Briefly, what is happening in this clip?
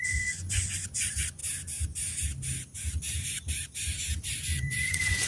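Dry twigs and leaves of a nest crackling and rustling as a greater coucal rummages and pecks in it.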